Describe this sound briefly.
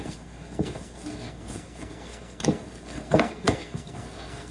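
Bread dough kneaded by hand on a wooden countertop: irregular dull thumps and knocks as it is pressed, folded and pushed against the wood.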